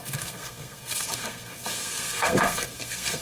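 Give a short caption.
Soft clicks and rustles of plastic cutting plates and card stock being handled and laid onto a die-cutting machine's platform.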